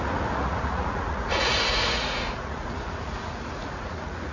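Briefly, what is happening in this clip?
A person blowing up a 16-inch latex balloon by mouth.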